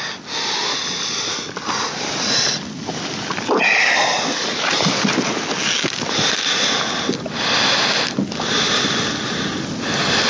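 A man sniffing and breathing, with a short grunt about three and a half seconds in, over close rustling and handling noise as a large thornback ray is turned and laid across his lap.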